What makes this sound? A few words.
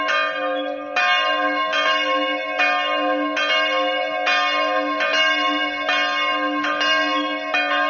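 church bell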